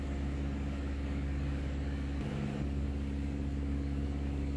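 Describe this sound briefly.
A small boat's motor running steadily with a low, even hum.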